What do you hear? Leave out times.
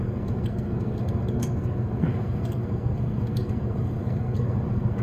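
A steady low mechanical hum, with scattered light clicks and metallic rattles of flexible metal conduit and its connector being handled.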